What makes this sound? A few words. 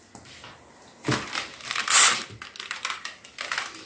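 handling noise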